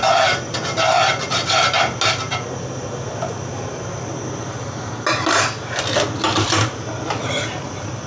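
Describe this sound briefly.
A thin metal utensil scrapes and clinks against a white nonstick frying pan in several short bursts as it pushes a pat of melting butter around.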